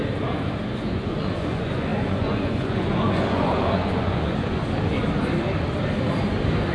Tallinn Pikk
weekend, people gathering at a place in the old town